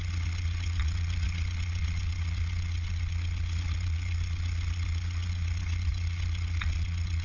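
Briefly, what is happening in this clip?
Cessna 172's piston engine running steadily at low power with its propeller turning as the plane rolls out and taxis, a continuous low drone.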